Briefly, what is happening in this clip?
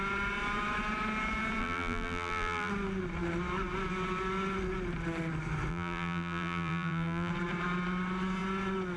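Yamaha KT100 single-cylinder two-stroke kart engine running at racing speed, heard onboard; its pitch sags several times as the kart slows for corners and climbs again on the straights.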